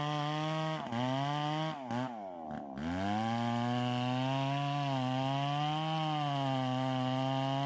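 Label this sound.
chainsaw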